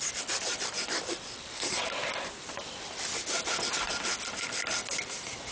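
A cloth strip rubbed quickly back and forth under the keys and along the body of a Buffet clarinet, ragging buffing dirt off the body and posts: a faint rubbing, with a few sharp clicks about two and a half and four and a half seconds in.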